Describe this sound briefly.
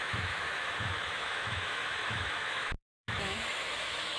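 Cubed chicken frying in hot oil in a wok, a steady loud sizzle, stirred and turned with a wooden spatula.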